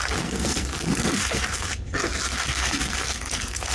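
Clear plastic bags of diamond painting drills crinkling and crackling as they are handled, with a short pause about two seconds in.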